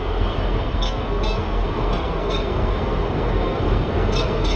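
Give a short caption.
Diesel multiple unit pulling away from the platform.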